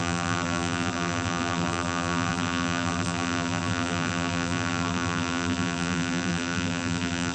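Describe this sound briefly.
Cordless drill with a hole saw cutting through the plastic wall of a storage tub, running steadily.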